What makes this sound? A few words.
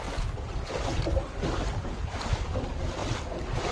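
wading footsteps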